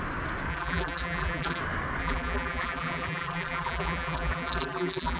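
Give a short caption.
Ratchet strap being cranked tight.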